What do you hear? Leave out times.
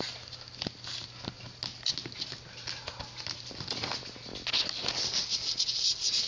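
Fingers scratching and rubbing along the bottom edge of a door and the floor beneath it.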